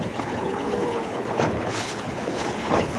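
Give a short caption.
Steady rush of seawater along a moving boat, with wind buffeting the microphone and a few knocks.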